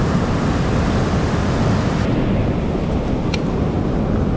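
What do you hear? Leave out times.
Heavy surf breaking and washing up the beach, mixed with strong wind buffeting the microphone.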